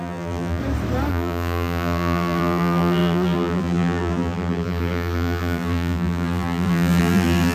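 A motor vehicle's engine running nearby, a steady hum that grows louder toward the end.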